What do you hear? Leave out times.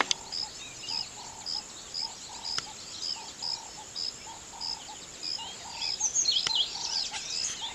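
Weaver birds chirping and chattering.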